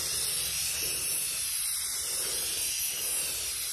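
Aerosol can of Rust-Oleum Painter's Touch 2X yellow spray paint hissing steadily as the nozzle is held down in one continuous spray.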